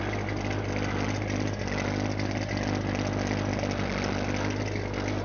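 Rebuilt 350 Chevrolet small-block V8 with a Holley four-barrel carburettor, headers and dual exhaust, idling steadily, heard close to the exhaust tips. A rattle from the tailgate runs along with it.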